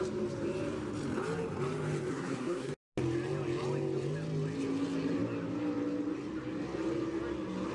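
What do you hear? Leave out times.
Several dirt-track race car engines running together as the cars circle the oval, their pitch rising and falling as they accelerate and lift through the turns.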